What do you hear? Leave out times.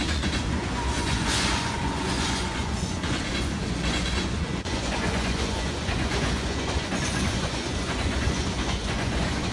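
Canadian Pacific diesel freight train.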